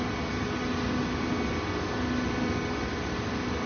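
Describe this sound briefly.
Cardboard baling press running: a steady machine hum with a low tone that comes and goes, and a few short knocks.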